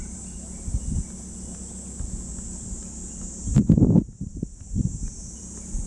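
Steady high-pitched buzz of summer insects in grassland. Gusts of wind rumble on the microphone, strongest about three and a half seconds in.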